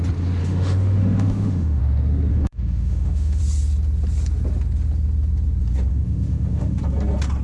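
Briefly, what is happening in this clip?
Truck engine and drivetrain heard from inside the cab while driving a dirt track: a steady low drone with scattered knocks and rattles.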